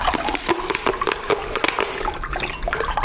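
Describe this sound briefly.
Thin plastic bottle crackling and crinkling with many sharp irregular clicks as it is squeezed and peeled off a block of frozen blue drink.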